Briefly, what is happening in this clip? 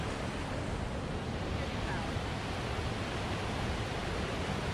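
Mekong River cascades rushing over rock ledges: a steady, loud rush of white water.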